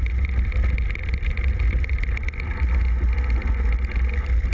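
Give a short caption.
Heavy wind buffeting on the microphone of a camera mounted on a mountain bike riding fast downhill, over the rumble and rattle of the bike on a dirt trail.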